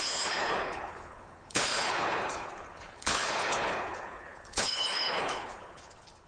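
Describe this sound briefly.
Taurus Defender 605 small-frame revolver with a 3-inch barrel firing .38 Special 158-grain lead round-nose practice loads.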